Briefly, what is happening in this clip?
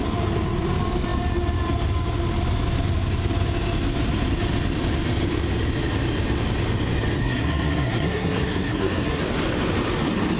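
A long freight train of empty crude-oil tank cars rolling past at speed, a steady rumble and clatter of steel wheels over the rail joints.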